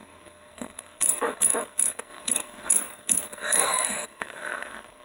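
Small brass bell on an LGB G-scale toy steam locomotive flicked by hand, giving a string of light, high dings with a short break about half a second in.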